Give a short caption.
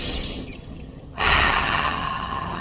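A woman taking two slow, deep breaths through the mouth and nose as a relaxation breathing exercise.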